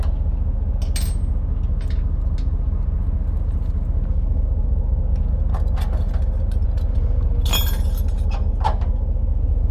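Steel safety chains clinking and rattling as they are handled at a trailer's hitch coupler, with scattered light clicks, a sharper metallic clink about seven and a half seconds in and a smaller one just after nine. A steady low engine rumble from the idling pickup runs underneath.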